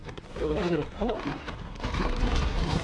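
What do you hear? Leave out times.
Junk items being handled and moved about: repeated knocks, clatters and rustles.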